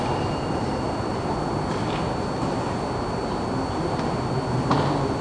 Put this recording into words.
cathedrale de cadiz, bajo, Kathedrale, Grabkammern, andalucia, schritte, flüstern